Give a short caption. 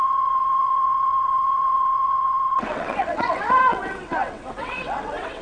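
Steady 1 kHz broadcast line-up tone, the test signal that goes with colour bars, with a faint hiss.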